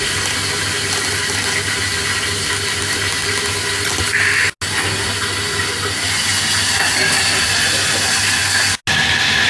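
A plastic spoon scraping and clicking faintly in a small metal cup of ice cream, over a steady hiss. The sound cuts out completely for an instant twice, about halfway and near the end.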